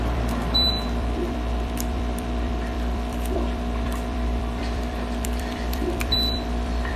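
HEPA air purifier's fan running with a steady hum. The unit gives two short high beeps, about half a second in and again later, as remote-control button presses register, with a few faint clicks between.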